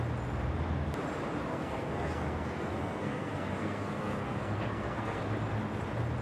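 Steady low rumbling outdoor background noise, with brief rustling hisses near the end.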